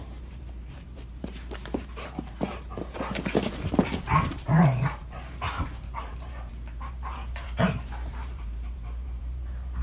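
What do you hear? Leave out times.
Toy Manchester terrier and standard poodle fighting: irregular scuffling and scratching.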